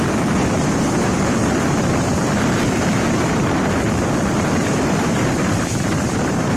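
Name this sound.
vehicle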